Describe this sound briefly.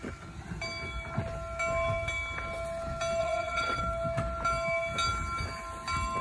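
Replica Union Pacific No. 119 steam locomotive approaching and passing close, its bell ringing in steady, even strokes and growing louder.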